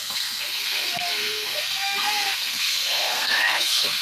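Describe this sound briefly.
Eggplant sambal sizzling as it fries in a wok, stirred with a spatula that scrapes and now and then knocks sharply against the pan.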